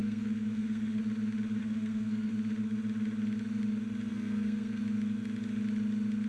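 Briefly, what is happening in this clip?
Quadcopter's electric motors and propellers humming steadily in flight, picked up by the camera riding on the craft.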